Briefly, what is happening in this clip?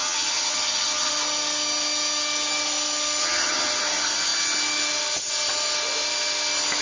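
CNC drilling and milling center for furniture panels working a particleboard panel: the spindle motors run with a steady whine of several high tones while the bits drill and mill the board.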